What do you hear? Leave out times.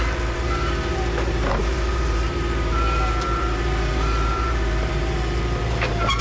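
Heavy construction machinery's engine running steadily.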